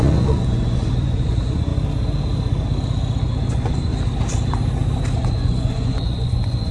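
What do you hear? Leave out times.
Vehicle engines idling with a steady low hum.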